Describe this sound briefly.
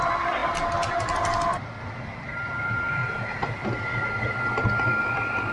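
HO-scale model trains running: a small electric motor whining.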